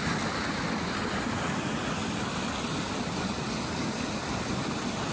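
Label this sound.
waterfall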